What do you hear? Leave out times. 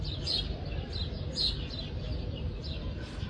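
A small bird chirping.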